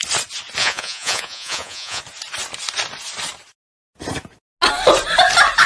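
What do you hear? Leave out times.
A person laughing.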